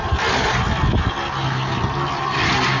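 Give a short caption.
A steady engine hum.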